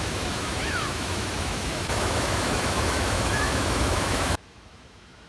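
Waterfall pouring into a plunge pool close by: a loud, steady rush of falling water. It cuts off suddenly near the end, leaving only a quiet background.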